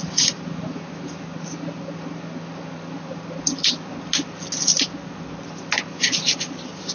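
Sparse light scratches and clicks of fingers and a hobby-knife tip picking at a kraft cardboard album cover, coming more often in the second half, over a faint steady hum.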